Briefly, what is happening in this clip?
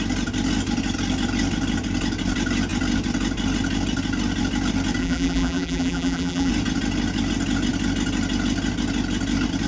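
Boat's V8 inboard engine running with a wet exhaust from twin transom outlets, water splashing from them.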